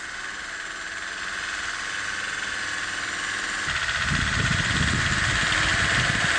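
Land Rover Defender fitted with snow chains, its engine running as it drives through deep snow, growing steadily louder as it comes closer. From about halfway a low, uneven rumble joins in.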